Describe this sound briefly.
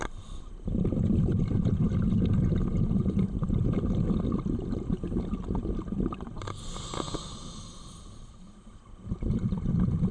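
Scuba diver breathing through a regulator underwater: a short hiss on each inhale.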